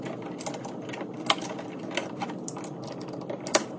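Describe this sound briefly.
Irregular small clicks and taps of a hand screwdriver on a toggle light switch's screw terminals and metal mounting strap as wires are tightened down and the switch is screwed into the wall box, over a steady low hum.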